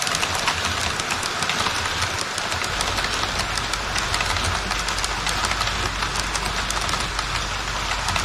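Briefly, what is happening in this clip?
HO scale model train running on KATO Unitrack, its wheels making a fast, uneven clatter of clicks over the rail joints.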